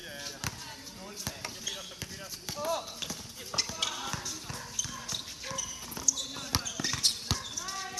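A basketball bouncing on an outdoor hard court, a series of sharp, irregularly spaced thuds, with players' voices calling out between them.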